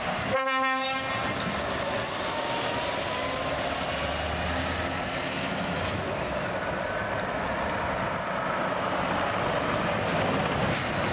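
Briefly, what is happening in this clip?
Heavy truck diesel engines running as tractor units pull out and drive past.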